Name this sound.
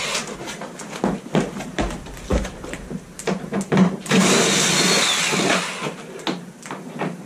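power drill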